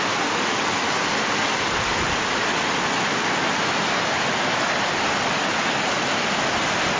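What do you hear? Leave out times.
Shallow river rapids: water rushing steadily over broad, flat bedrock shoals.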